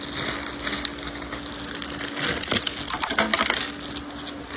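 Irregular light clicks and knocks of small hard objects on a tabletop, over a steady faint hum.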